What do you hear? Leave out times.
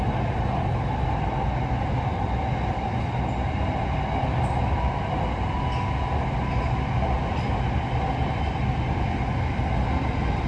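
SRT Red Line electric commuter train running steadily along the elevated track, heard from inside the carriage as a constant low rumble with a faint steady whine.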